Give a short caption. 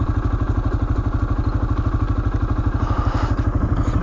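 625 cc CF ATV engine idling steadily while the quad stands still. There are bursts of rustling as gloved hands handle a bag on the front rack close to the microphone.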